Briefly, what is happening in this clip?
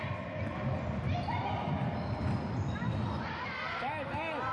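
Sounds of a basketball game in an echoing sports hall: sneakers repeatedly squeaking in short chirps on the court floor, the ball bouncing, and players and spectators calling out.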